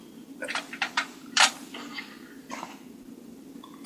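A few faint, short clicks or taps in the first half, the last and sharpest about one and a half seconds in, then a quiet room.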